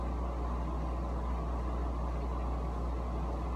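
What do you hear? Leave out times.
Steady low mechanical hum with an even rush above it, unchanging throughout, typical of a household appliance running in the room.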